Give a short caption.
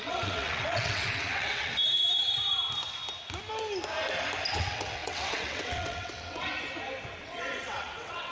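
Basketball dribbling and bouncing on a hardwood gym floor, with players and spectators calling out in an echoing hall. A short, high referee's whistle sounds a few times.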